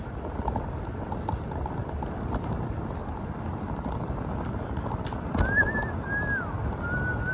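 Riding noise on a fixed-gear bicycle: steady wind and road rumble with scattered light ticks. Just before five and a half seconds in there is a knock, then a thin, wavering whistle-like tone comes in for about two seconds.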